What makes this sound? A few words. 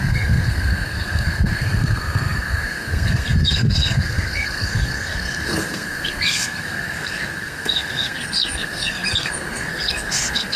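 insects and birds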